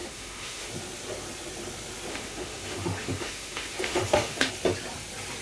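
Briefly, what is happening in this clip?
Cooking pot on the stove.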